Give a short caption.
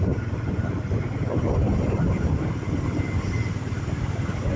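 Steady low rumble of a vehicle moving along a road, engine and road noise running evenly without a break.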